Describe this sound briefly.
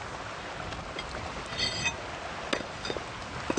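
Large knife chopping raw chicken feet off on a wooden stump block: a few sharp single chops spread out.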